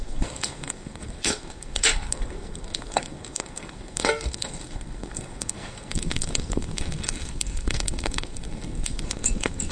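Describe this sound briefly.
Small wood campfire crackling.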